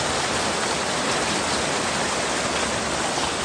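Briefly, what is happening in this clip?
Muddy floodwater rushing and churning out of a concrete culvert: a steady, unbroken roar of fast-moving water.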